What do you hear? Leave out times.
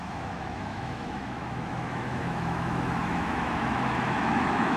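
A road vehicle approaching, its engine and tyre noise growing steadily louder, over a low engine hum.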